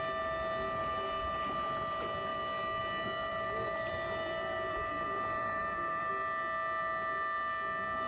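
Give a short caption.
A launch salute of horns or sirens: a chord of several high tones held without a break, sounding over the wash of churning water from a ship just launched down the slipway.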